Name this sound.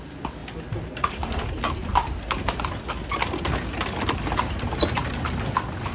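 horse hooves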